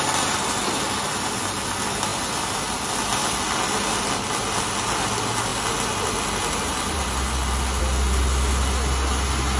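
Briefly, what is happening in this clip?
MIG welding arc on steel, a steady crackling hiss.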